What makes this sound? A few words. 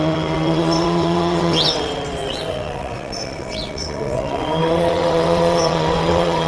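engine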